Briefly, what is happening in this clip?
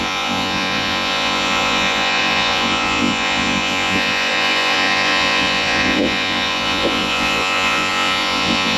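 Electric heat gun running steadily, its fan whirring at an even pitch while it heats and softens the roof sealant around an antenna base. Wind gusts buffet the microphone.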